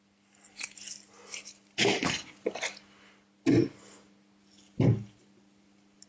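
A phone and small tools being handled on a repair bench: light clicks and rustling, then three sharper knocks about a second and a half apart, over a faint steady hum.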